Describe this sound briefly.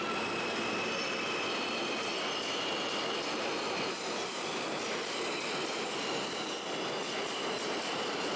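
A New York City subway R160 train running out of the station into the tunnel. Its steel wheels make a steady rumbling clatter on the rails, with high-pitched wheel squeal coming and going over it.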